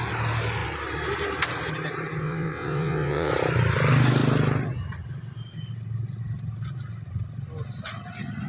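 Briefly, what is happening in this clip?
Road traffic, motorcycles and cars passing one after another over a steady low engine rumble.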